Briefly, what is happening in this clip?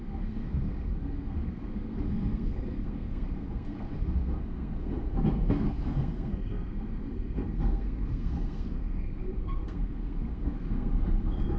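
Running noise inside a JR East E231 series motor car with a Hitachi IGBT inverter: a steady rumble from the wheels, with repeated clicks over rail joints and points.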